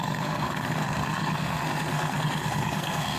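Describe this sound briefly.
Offshore racing powerboat's engines running with a steady, even low hum as the boat pulls away across the water.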